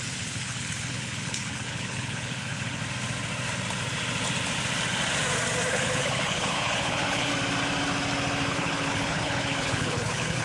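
Small engine of a ride-on 7¼-inch gauge Lehigh Valley diesel-outline locomotive running steadily as it moves off and passes close by, louder from about four seconds in.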